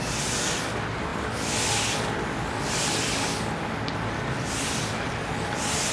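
Footsteps of a person walking on a paved path: a soft swishing scuff about once a second, over a steady low outdoor rumble.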